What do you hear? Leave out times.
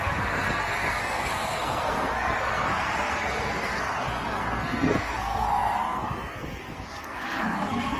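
Traffic on a two-lane road: several cars passing one after another, their tyre and engine noise swelling and fading.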